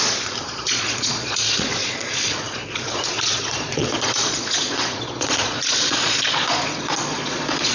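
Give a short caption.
Close-up eating sounds: chewing and lip-smacking, with fingers squishing and mixing rice and curry on a banana leaf, heard as irregular wet clicks and smacks.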